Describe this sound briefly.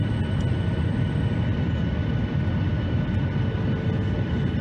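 Steady jet airliner cabin noise in flight, engines and rushing air heard from a seat over the wing, with a constant high whine over a low rumble.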